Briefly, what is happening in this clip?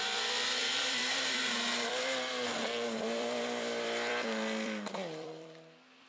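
Peugeot 106 slalom car's four-cylinder engine revving hard and easing off again and again as it weaves through cones, its pitch climbing and falling with throttle and gear changes.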